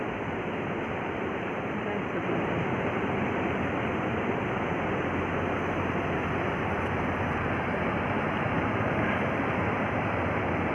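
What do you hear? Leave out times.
Steady, even rush of a wide river's current flowing past the bank.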